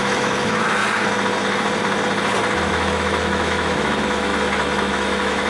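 A heated serrated knife sawing and melting its way into a kayak's plastic deck, with a brief soft hiss about half a second in. A steady low hum runs underneath.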